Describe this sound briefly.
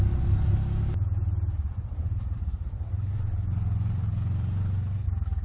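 Auto-rickshaw engine running as the three-wheeler drives through city traffic, heard from inside the open cab as a steady low rumble.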